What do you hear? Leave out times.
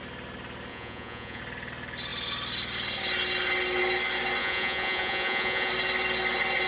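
Scroll saw cutting hard maple. There are three stretches of loud cutting.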